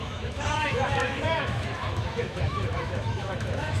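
Gymnasium background during a youth basketball game: faint, distant voices of players and spectators carrying across the hall over a steady low hum.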